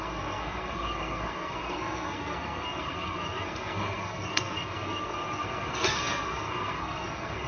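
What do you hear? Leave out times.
Steady hum of a factory hall.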